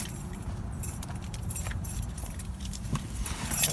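Keys jangling, with light clicking and rattling handling noise as someone climbs into the driver's seat of the truck, the rattle thickening near the end. A steady low hum runs underneath.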